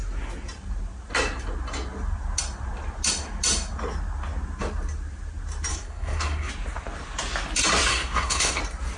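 Scattered light clicks and taps of metal parts being handled as a measuring tool's mounting plate is taken off a motorcycle's steering head. There are a couple of sharper clicks about three seconds in and a cluster of them near the end.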